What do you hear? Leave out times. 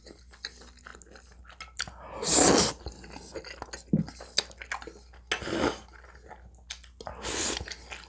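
A person eating spicy tomato-soup spaghetti close to the microphone.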